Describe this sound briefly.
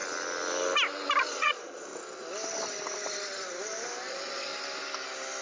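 Engine of a small tracked rice-sack carrier running under load, its pitch dipping and recovering as it climbs out of the field onto the bank.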